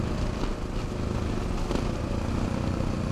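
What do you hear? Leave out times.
Single-cylinder engine of a Yamaha XT 660 Z Ténéré motorcycle running steadily at cruising speed, mixed with wind noise from riding.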